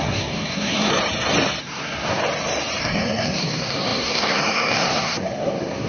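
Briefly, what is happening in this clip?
Pressure washer running: a steady motor hum under the hiss of the high-pressure water jet spraying onto a car.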